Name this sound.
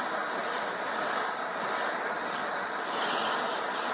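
gas torch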